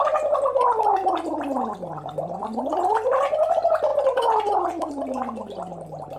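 A woman voicing through a straw into a pint glass of water, a Lax Vox straw-phonation voice exercise: her voice slides from low to high and back down twice, with the water bubbling throughout.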